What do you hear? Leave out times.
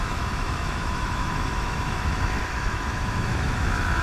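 Suzuki DR250 single-cylinder motorcycle being ridden at a steady pace, its engine holding an even note under a heavy rush of wind on the microphone.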